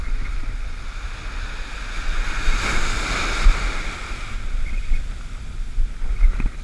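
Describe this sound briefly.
Surf washing in and out over the sand in slow surges, with a low wind rumble on the microphone. One sharp knock.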